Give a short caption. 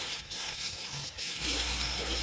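Cordless angle grinder running against steel, grinding at the welds on an old forklift door handle.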